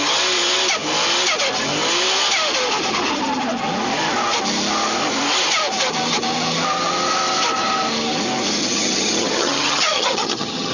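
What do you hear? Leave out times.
Nissan Skyline R32 GT-R's RB26 straight-six, enlarged to 2.7 litres with a TD07 turbo, revving up and down repeatedly through a drift, with tyre squeal.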